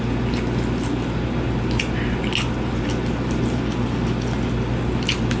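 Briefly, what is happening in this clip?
Close-up eating sounds of rice and pork curry eaten by hand: wet chewing and squishing, with many short clicks and smacks. A steady low hum runs underneath.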